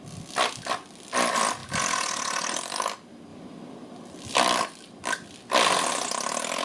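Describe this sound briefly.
Hard plastic clicking and scraping of a small ball-shaped electric fan as a cat paws at it and shoves the ball around in its wire stand.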